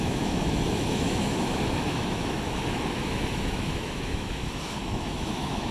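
Ocean surf breaking and washing up a coarse-sand beach, a steady rushing, with wind rumbling on the microphone.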